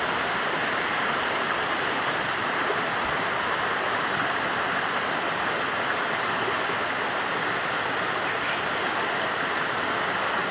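Steady, even rush of water from Eongtto Falls.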